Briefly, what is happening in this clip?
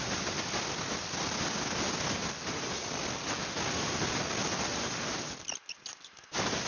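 Angle grinder with an abrasive disc grinding a metal mug handle.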